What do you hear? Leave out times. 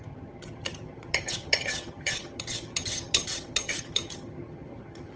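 Metal parts clinking and clattering in irregular bursts as a car's front strut assembly, with its coil spring and steering knuckle, is handled and turned, with a couple of short scraping sounds.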